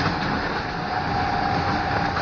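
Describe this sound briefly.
R160B Siemens subway car running along the track.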